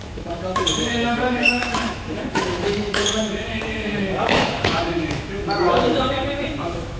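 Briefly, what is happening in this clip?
Badminton play in a large hall: sharp racket strikes on the shuttlecock and thuds, irregularly spaced, with voices in the background throughout.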